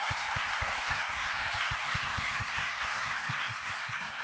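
Audience applauding, dense steady clapping that tapers slightly near the end.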